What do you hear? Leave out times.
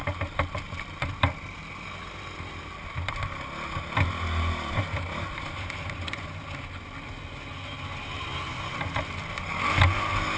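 Honda CRF dirt bike engine running as the bike is ridden over slickrock, heard from the rider's helmet camera.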